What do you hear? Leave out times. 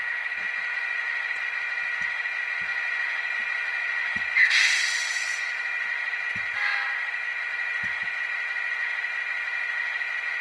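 HO-scale Athearn GP35 model locomotive's DCC sound decoder playing a steady, thin-sounding diesel idle through its small onboard speaker.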